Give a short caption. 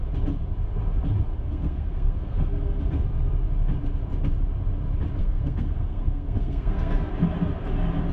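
A passenger train running on the Trans-Siberian Railway, heard from inside the carriage as a steady rumble with the clickety-clack of wheels over rail joints.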